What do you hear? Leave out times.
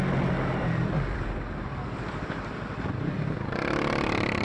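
Motorcycle engine under way, the Bajaj Pulsar RS200's single-cylinder, with a steady rush of wind and road.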